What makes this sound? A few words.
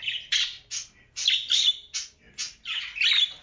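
budgie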